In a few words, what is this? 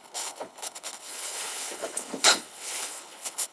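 angle grinder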